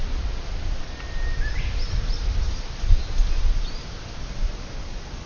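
Outdoor ambience: a low, gusty rumble of wind on the microphone over a steady hiss, with a small bird singing a few short high chirps in the middle.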